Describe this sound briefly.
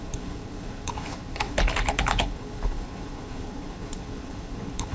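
Typing on a computer keyboard in short bursts of key clicks with pauses between them, over a steady low hum.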